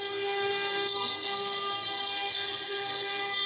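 CNC router spindle running at speed, a steady high whine with several overtones, while its small carving bit cuts a 3D relief panel.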